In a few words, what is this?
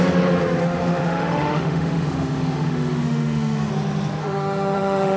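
motorcycle engine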